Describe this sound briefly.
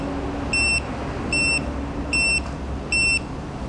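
A 5-inch FPV quadcopter's motors and props whine at high speed.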